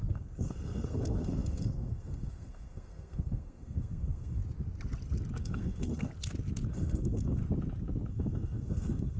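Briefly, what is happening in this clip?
Wind buffeting the microphone, an uneven low rumble.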